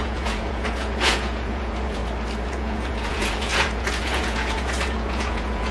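Clear plastic vacuum compression bag rustling and crinkling as hands press and smooth it over packed clothes, with sharper crinkles about 1 and 3.5 seconds in, over a steady low hum and hiss.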